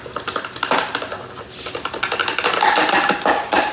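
Quick clicks and knocks of hard plastic as a slime kit's mixing tube and its cap are worked in the kit's plastic stand. The clicks come faster and louder in the second half.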